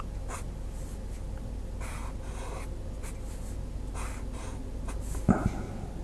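Fineliner pen drawing on paper: a series of short, faint scratching strokes as leaf outlines are sketched. A single soft knock about five seconds in is the loudest sound.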